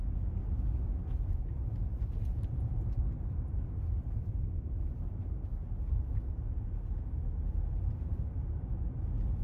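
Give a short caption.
Steady low rumble of a car driving on a snow-covered road, engine and tyre noise heard from inside the cabin.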